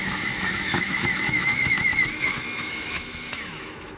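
United Office battery-powered electric pencil sharpener running, its small motor whining steadily while the carbon-steel cutter shaves a pencil with rapid crackling clicks. The motor winds down in pitch about three and a half seconds in.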